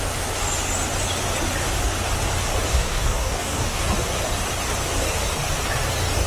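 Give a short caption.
Narrowboat diesel engine running with a steady low hum.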